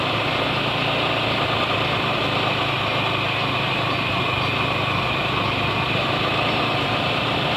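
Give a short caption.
Yamaha YZF-R15 V3 motorcycle's 155 cc single-cylinder four-stroke engine running steadily while the bike cruises at an even speed.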